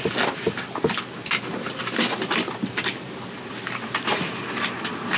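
Rough collie puppies scuffling and wrestling, their paws and bodies making scattered irregular taps, scrapes and knocks on wooden boards and blankets, with one sharper knock about two seconds in.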